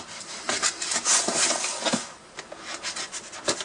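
Knife blade scratching and slicing through the seal sticker on a cardboard tablet box, mixed with rubbing as the box is handled. A few light clicks come in the second half.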